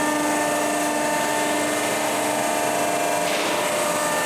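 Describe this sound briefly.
Hydraulic pump motor of a Benson hydraulic guillotine running steadily: a mechanical hum with a whine.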